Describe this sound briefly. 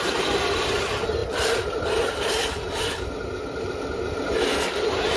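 1/16-scale RC model tanks driving in a column.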